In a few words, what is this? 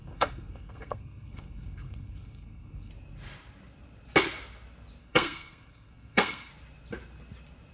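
tool blows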